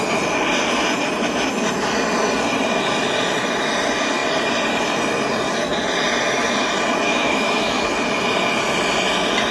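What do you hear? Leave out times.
Gas torch flame blowing steadily into a crucible, melting sterling silver scrap.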